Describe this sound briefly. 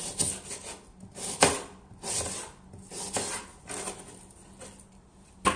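Kitchen knife slicing fruit on a plastic cutting board.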